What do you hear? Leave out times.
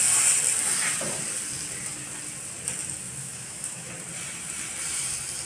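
Marinated chicken on skewers sizzling over hot charcoal in a small grill.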